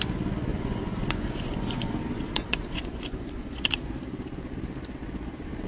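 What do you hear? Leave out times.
Kittens crunching dry kibble.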